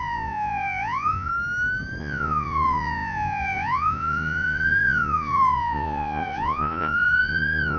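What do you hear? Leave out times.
Vehicle siren wailing.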